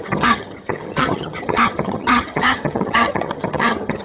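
Duck quacking repeatedly, about seven short quacks roughly half a second apart, with a few sharp clicks between them.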